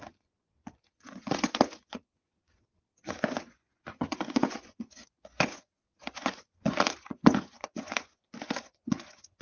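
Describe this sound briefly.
Small fried dough twists (mahua) crunching and crackling as hard-soled shoes step on them and grind them into crumbs on a paper sheet.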